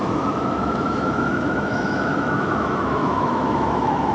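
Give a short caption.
Fire truck siren on a slow wail.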